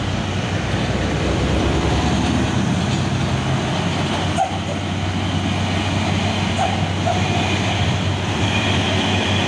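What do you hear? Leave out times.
Heavy diesel trucks and cars passing on a hill road, their engines running under load in a steady low drone.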